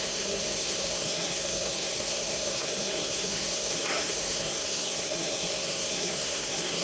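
Steady room tone of running equipment: an even hiss with a constant mid-pitched hum. There is a faint click about two and a half seconds in and a brief soft rustle about a second later.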